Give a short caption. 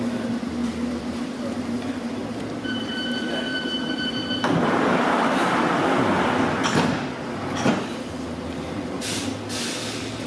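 London Underground S Stock train standing at the platform with a steady hum.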